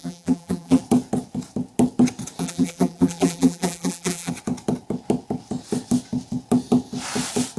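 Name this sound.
clay sculpting tool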